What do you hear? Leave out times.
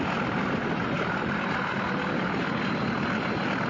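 Brush Class 31 diesel locomotive's English Electric 12SVT V12 engine working hard under power, a loud steady drone with a high turbocharger whistle, heard close up from the coach window just behind it along with wind rush.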